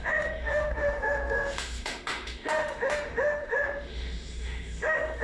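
A dog barking in quick runs of three to six barks, about four a second, with short pauses between runs. Hands patting fresh corn masa into gorditas give sharp slaps among the barks.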